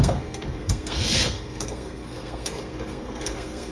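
A few soft knocks and a short scrape from a metal cake pan and a silicone spatula while seasoning is spread over raw chicken breasts, followed by faint, regular ticking.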